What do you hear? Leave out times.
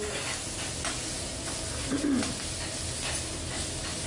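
Food sizzling on a hibachi griddle, a steady hiss.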